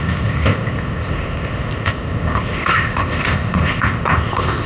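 Stone pestle knocking and grinding in a stone mortar (cobek) as fresh chilies, lemongrass and turmeric are pounded into a spice paste. Short sharp knocks start about two seconds in, about three or four a second, and grow louder.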